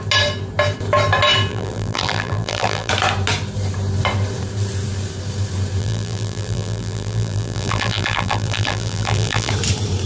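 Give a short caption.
Vegetables sizzling in a non-stick frying pan while a wooden spatula stirs them, scraping and clicking against the pan in several bursts. A steady low hum runs underneath.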